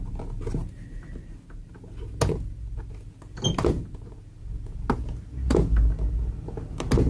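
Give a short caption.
Irregular small sharp clicks and ticks as a steel pick digs and flicks old welt stitch threads out of a shoe's insole.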